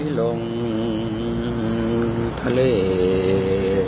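A voice intoning slow, drawn-out words in a chant-like guided-relaxation style, each syllable held on a steady pitch for a second or two, over a steady low hum.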